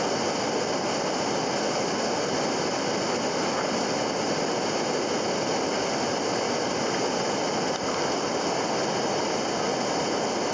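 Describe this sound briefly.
Steady rush of fast-flowing river water, an even unbroken hiss.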